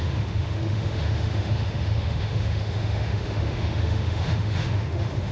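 Demolition derby car engines running together, a loud steady low rumble.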